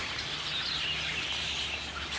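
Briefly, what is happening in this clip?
A large flock of birds gathered before migration, many calling at once in a dense, continuous chirping chorus.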